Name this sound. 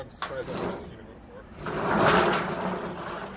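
roll-up door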